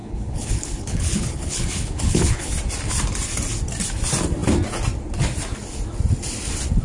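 Packaging being handled: a polystyrene foam insert rubbing and scraping against a cardboard box, with rustling and a run of short scratchy knocks.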